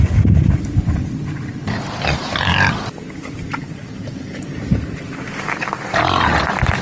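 Domestic pigs grunting: deep grunts at the start, a higher squealing call about two and a half seconds in, and more grunts and calls near the end.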